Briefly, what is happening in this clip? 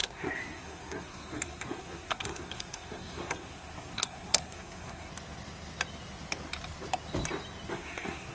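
Metal clinks, small knocks and taps of a wrench and small metal parts being handled on an outboard's tiller mounting.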